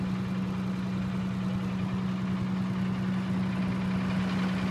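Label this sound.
diesel generator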